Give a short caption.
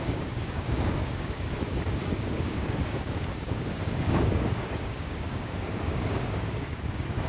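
Beehive Geyser erupting: a steady rushing of its water jet and falling spray, with wind buffeting the microphone.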